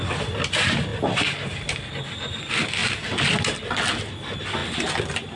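Light clicks and knocks, a handful spread over a few seconds, from a wood-grain cabinet door being moved on its concealed cup hinges (engsel sendok bungkuk).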